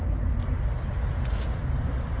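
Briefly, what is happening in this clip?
Steady, high-pitched drone of insects that never lets up, over a low rumble and a few faint clicks.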